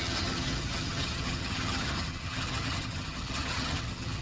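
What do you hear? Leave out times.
Ford 351 Windsor small-block V8 crate engine on a test stand being started: the starter cranks briefly.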